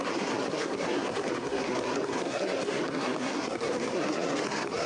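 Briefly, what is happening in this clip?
A cake firework fires a dense, continuous barrage of rapid bangs and crackling.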